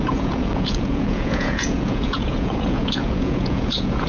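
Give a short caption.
Close-up eating sounds of spicy braised chicken feet being chewed and their skin sucked off the bones: irregular wet lip smacks and small sharp clicks. A steady low hum runs underneath.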